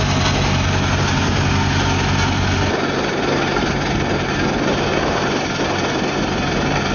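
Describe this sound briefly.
Diesel engine of a HAMM 3410 single-drum road roller running steadily as it drives over a gravel road base, a loud, even engine drone.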